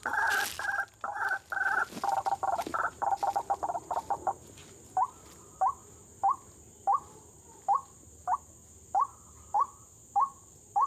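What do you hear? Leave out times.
White-breasted waterhen calls, played from a speaker as a trapping lure.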